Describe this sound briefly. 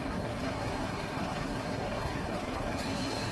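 Crane truck's engine running steadily at idle, a continuous low drone.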